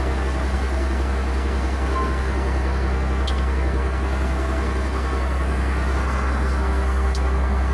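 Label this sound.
boat engine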